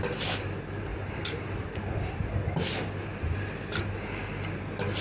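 A metal dough scraper scraping and tapping against a stone counter as it cuts water into flour to bring the dough together: a few short, separate strokes about a second apart, over a low steady hum.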